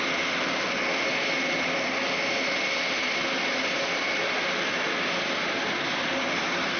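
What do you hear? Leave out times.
Grob 109B motor glider's piston engine and propeller running steadily through landing rollout, with a constant high whine over the engine noise.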